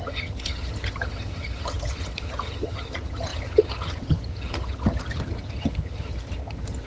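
A fish is reeled in on a spinning rod, heard as faint scattered ticks and small splashes over a steady low rumble.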